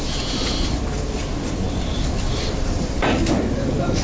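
Billiard hall room noise, a steady low hum, with one sharp knock about three seconds in.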